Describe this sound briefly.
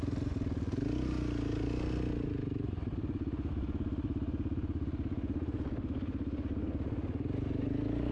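Yamaha Raptor 700R ATV's single-cylinder engine running while riding trails, its pitch rising and falling in steps as the rider works the throttle and gears.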